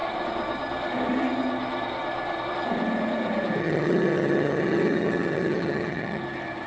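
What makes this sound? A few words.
lathe drilling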